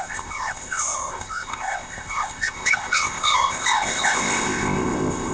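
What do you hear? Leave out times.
Several street dog puppies whimpering and crying, short high cries overlapping one another.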